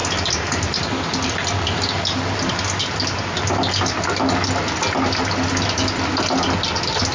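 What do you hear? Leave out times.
Chicken pieces coated in flour and cornflour deep-frying in hot oil over low-to-medium heat: a steady bubbling sizzle with many small crackles and pops.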